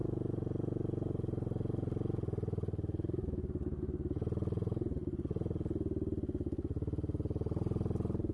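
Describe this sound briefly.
125 cc ATV engine with a manual gearbox running under way, loud and steady.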